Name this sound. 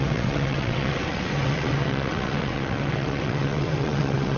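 tiller engine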